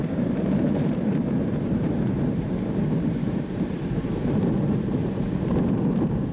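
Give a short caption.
Wind buffeting the microphone over the steady rumble of breaking ocean surf.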